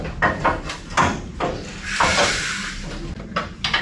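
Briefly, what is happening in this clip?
Scattered clicks and light knocks of hands handling metal parts under a pickup truck.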